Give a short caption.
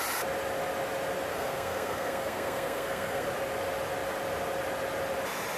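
Steady cabin noise inside a B-52H Stratofortress in flight: the constant rush of its eight TF33 turbofan engines and airflow, with a faint steady hum.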